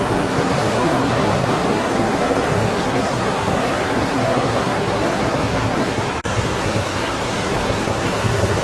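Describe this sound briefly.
Ocean surf: chest-high waves breaking and washing ashore in a steady rush of noise.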